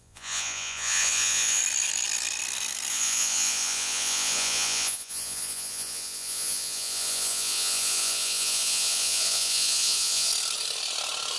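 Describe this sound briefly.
DeWalt angle grinder with a cutting disc running and cutting into a thin steel ring.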